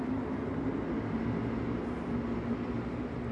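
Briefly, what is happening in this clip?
A steady mechanical drone with a constant low humming tone, running evenly and without breaks.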